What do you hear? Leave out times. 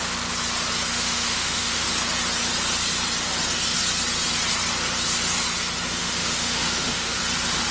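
Pressure-washer spray hissing steadily against a semi-truck's wheels and chassis, over the constant hum of an engine.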